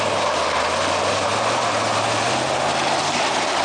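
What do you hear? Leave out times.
1978 Ford F-250's 351M V8 revving up and down over and over as the truck spins its tyres through mud.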